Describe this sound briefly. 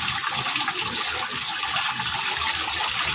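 Water from a stone wall fountain splashing steadily into a small garden pond.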